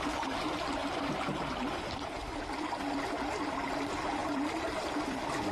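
Steady rush of running, trickling water, with a faint low hum beneath it.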